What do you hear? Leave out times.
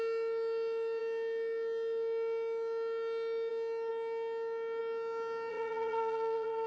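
American Signal T-128 rotating tornado siren sounding one steady, unwavering tone for its monthly test, at full speed. Its loudness swells and dips slowly as the horn turns toward and away from the listener.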